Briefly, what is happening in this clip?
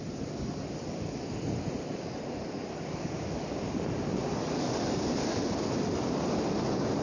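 Sea surf washing on the beach, with wind rumbling on the microphone.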